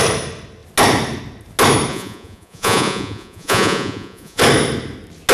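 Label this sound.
hammer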